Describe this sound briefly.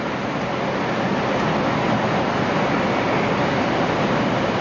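Running noise inside the cab of a 500 series Shinkansen train as it leaves a station and picks up speed.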